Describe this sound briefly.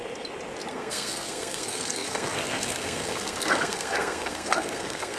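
Water pouring and trickling.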